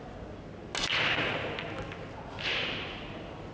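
A pool cue strikes the cue ball hard about half a second in, a sharp click followed almost at once by the clack of the cue ball hitting the object ball. A softer knock follows about two and a half seconds in as the balls travel the table.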